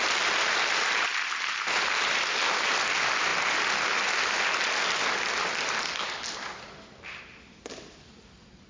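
Audience applauding, dying away about six and a half seconds in, with a single knock a second later.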